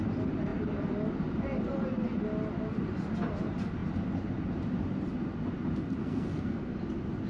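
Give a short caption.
Interior running noise of a 1987 Valmet-Strömberg MLNRV2 articulated tram under way: a steady rolling rumble of wheels on rails and running gear.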